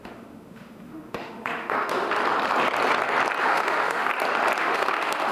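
Audience applauding: after a quiet second or so, a few scattered claps start, then build into steady applause by about two seconds in.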